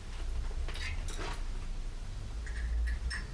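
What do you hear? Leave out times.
Small metallic clicks and ticks as a bicycle brake cable is fed into the brake lever.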